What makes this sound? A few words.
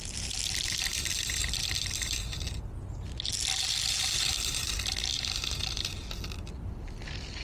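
BBs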